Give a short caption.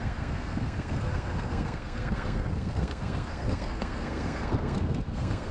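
Wind buffeting the microphone of a rider's camera on a mountain bike descending a rocky dirt trail, with the tyres running over loose gravel and the bike rattling.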